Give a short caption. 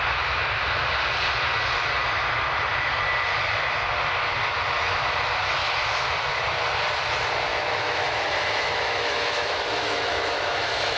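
Antonov An-124-100's four D-18T turbofan engines at high power for the takeoff roll.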